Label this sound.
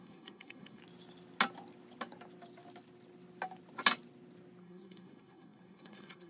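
ambience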